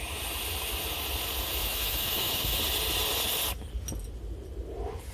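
Long draw on a single-coil rebuildable dripping atomizer (RDA) with two airholes open. A steady hiss of air and vapor rushes through the atomizer for about three and a half seconds, growing slightly louder, then stops sharply.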